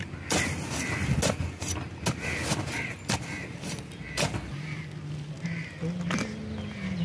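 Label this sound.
digging tool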